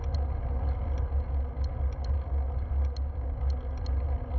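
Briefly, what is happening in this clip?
Wind buffeting the microphone of a handlebar-mounted action camera on a moving road bike, a steady low rumble together with tyre noise on asphalt.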